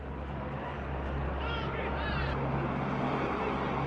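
Match ambience of a televised football game: a steady wash of stadium noise with a low hum underneath, and two short high-pitched shouts about two seconds in.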